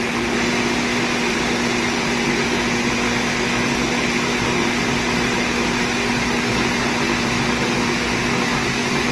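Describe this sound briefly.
A few clicks.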